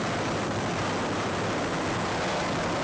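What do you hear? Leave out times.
Loud, steady engine drone that neither rises nor falls.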